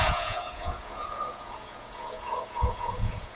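A power tool working on a 13 mm bolt at the subframe mount, heard as a loud hiss that fades away over about three seconds, with a few low knocks.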